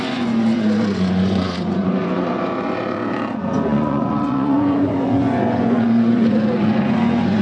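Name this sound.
race car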